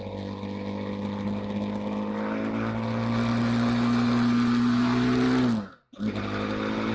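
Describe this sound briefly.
BMW G310R's single-cylinder engine pulling under steady acceleration.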